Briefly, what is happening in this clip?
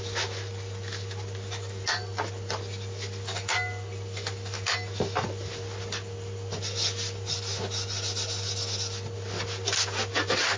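Scattered clicks, taps and light scraping of small metal parts (threaded bolt, spring, nuts) and a hand tool being handled against a wooden knife-sharpening jig as its spring-loaded clamp is assembled and tightened, over a steady low hum.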